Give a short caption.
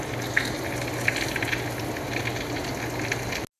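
Marinated chicken pieces sizzling in a frying pan, steady hiss with small scattered crackles.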